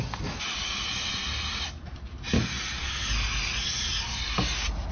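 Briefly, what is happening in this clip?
Scrubbing and rubbing on a grimy bicycle crankset and chainrings, with scattered knocks of metal parts.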